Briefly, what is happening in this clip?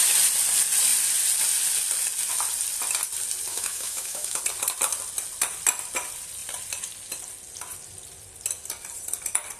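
Ground onion, tomato, ginger and garlic paste dropped into hot sesame oil in a kadai.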